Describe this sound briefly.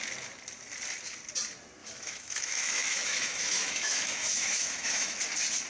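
A plastic baby walker rolling over a hard floor.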